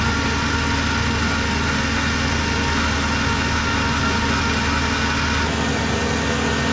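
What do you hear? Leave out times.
Engine of a geothermal borehole drilling rig running steadily while it drills.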